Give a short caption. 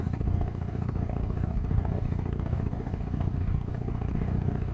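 Harley-Davidson Softail's V-twin engine running steadily, heard through a microphone inside a full-face motorcycle helmet; the engine's ignition timing has been advanced.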